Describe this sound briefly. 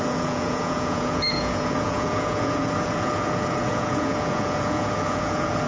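Zeiss Contura G2 coordinate measuring machine running a measuring cycle.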